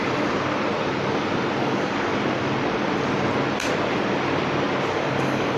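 Steady rushing hiss with a faint low hum, and one light metallic click about four seconds in, from the slotted steel spatula against the steel mixing bowl.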